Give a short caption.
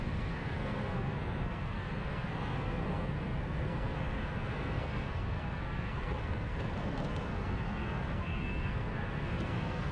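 Steady rush-hour street traffic, engines and tyre noise, with a heavy low rumble.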